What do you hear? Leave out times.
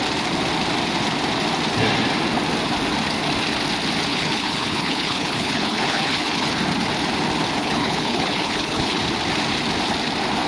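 CF-340 rollover car wash machine running: its rotating brushes scrub a car with a steady rushing noise under a faint motor hum.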